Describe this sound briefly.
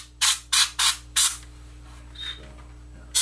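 Canned compressed air blown in short hissing blasts into a boombox's cassette mechanism, clearing dirt loosened from the tape heads.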